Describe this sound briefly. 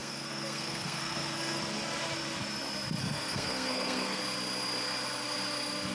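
Align T-Rex 550 electric radio-controlled helicopter flying close by: a steady high motor whine over the whirr of its rotor blades.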